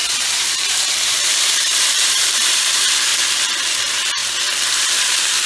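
Thin strips of marinated churrasco steak sizzling in hot oil in a frying pan, stir-fried over high heat until browned all over. A steady, even sizzle.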